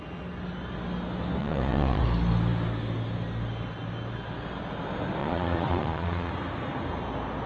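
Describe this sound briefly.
Road traffic passing close by.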